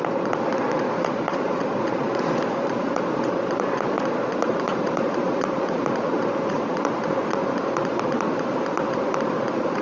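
Stylus tip tapping and clicking on a tablet's glass screen while writing by hand: faint, irregular clicks, some sharper than others, over a low steady hum.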